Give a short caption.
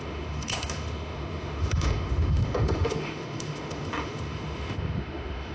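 Objects being handled: scattered light knocks, clicks and rustles.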